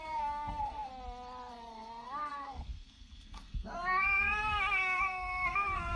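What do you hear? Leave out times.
Domestic cat yowling in two long, drawn-out calls.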